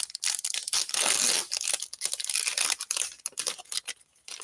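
Wrapper of a trading-card pack crinkling and tearing as it is opened by hand, in irregular crackles that are densest in the first second and a half and thin out toward the end.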